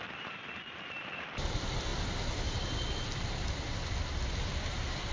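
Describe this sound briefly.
Heavy rain pouring down as a steady hiss of downpour.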